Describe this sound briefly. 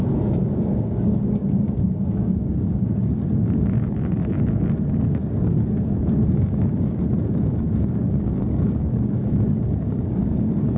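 Steady cabin rumble inside an Airbus A330-300 jetliner on the ground: engine and rolling noise heard through the fuselage, with no spool-up.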